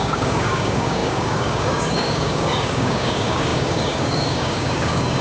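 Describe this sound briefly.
Outdoor garden ambience: a steady background hiss and low hum.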